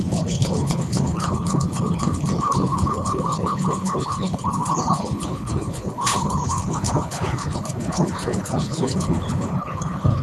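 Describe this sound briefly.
A woven hand fan waved over a charcoal grill, with faint quick ticking throughout.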